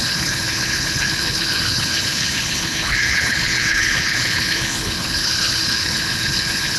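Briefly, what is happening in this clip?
LEGO Technic electric motors and gear trains whining steadily as a six-wheeled articulated LEGO car drives, with a few sharp plastic knocks.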